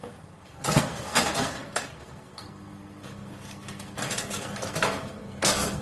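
Metal baking tray scraping and clattering against the oven's wire rack as it is pulled out, after a few knocks near the start. A faint steady hum runs underneath from midway.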